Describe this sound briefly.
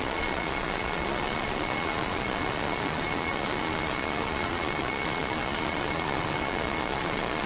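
Loud, steady din of a Capesize cargo ship's engine-room machinery running, with a constant high whine through it.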